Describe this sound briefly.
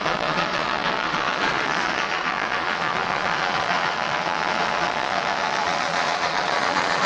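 Steam locomotive approaching under power, its exhaust beating in a fast, steady rhythm over a constant hiss of steam.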